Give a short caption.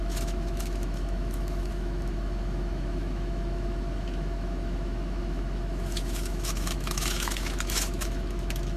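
Car engine idling inside the cabin, a steady hum.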